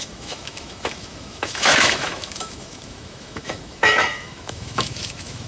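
Scattered knocks and rustles of someone climbing a lashed wooden pole ladder onto a pole platform and shifting branches. There are two louder scrapes, about one and a half and about three and a half seconds in, and the second carries a short creak.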